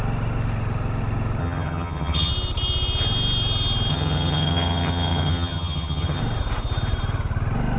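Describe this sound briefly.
Bajaj Dominar 400's single-cylinder engine running under way, with wind and road noise.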